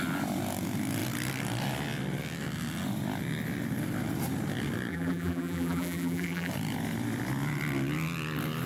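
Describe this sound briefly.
Motocross dirt bike engines racing on a dirt track, several bikes at once, revving up and down continuously as the riders accelerate and back off.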